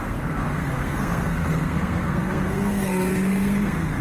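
A car driving along: steady engine and road rumble, the engine note climbing in pitch and then dropping back shortly before the end.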